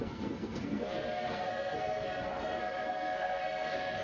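Steam locomotive whistle of the Walt Disney World Railroad blowing one long blast, several tones sounding together, starting about a second in, over the running noise of the train.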